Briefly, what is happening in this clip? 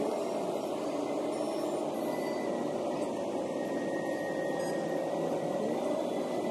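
Steady background hum and hiss with no distinct events, and a faint thin high tone running through it.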